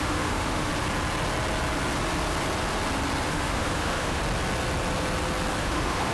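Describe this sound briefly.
Logo theme audio boosted and distorted until it clips into a constant harsh wall of noise. A few faint held tones show through underneath.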